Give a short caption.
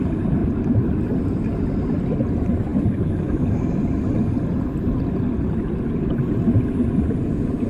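Muffled underwater sound in a bathtub, as heard with the ears under the water: a steady low rumble with no distinct events.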